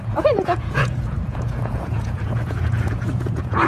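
Young German Shepherd Dog panting close by, with a short pitched sound that rises and falls about half a second in.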